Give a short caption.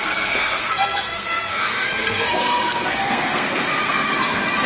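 Soft tennis rally: the rubber ball is struck by rackets and bounces on the wooden gym floor in a string of sharp knocks, mixed with short shouts from the players.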